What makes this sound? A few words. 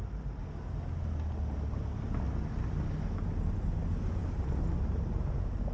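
engine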